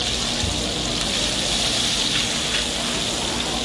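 Mung bean pancakes sizzling steadily as they fry in a shallow pool of hot oil on a flat griddle.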